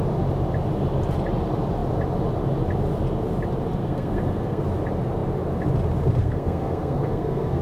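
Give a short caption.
Steady road and tyre rumble of a 2023 Tesla Model Y driving on the highway in the rain.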